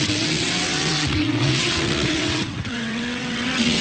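Rally car engine revving hard, its note climbing and dropping back a few times as it shifts, over a steady hiss.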